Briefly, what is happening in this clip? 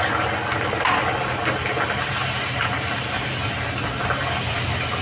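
Urad dal kachori deep-frying in very hot oil in an iron kadai: a steady sizzle of bubbling oil.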